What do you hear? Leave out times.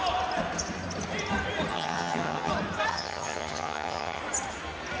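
A futsal ball being kicked and touched on a hard indoor court, with scattered sharp knocks as it is passed and dribbled. Players' and spectators' voices call out throughout, ringing in a large sports hall.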